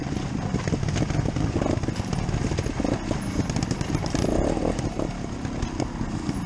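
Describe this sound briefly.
Scorpa 250 two-stroke trial motorcycle running at low speed over rocks and leaf litter, heard from on board, with frequent knocks and clatter from the tyres and chassis on stones.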